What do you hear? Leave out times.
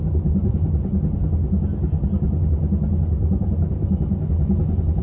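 Ferry's diesel engines running steadily, a deep, even rumble that does not rise or fall.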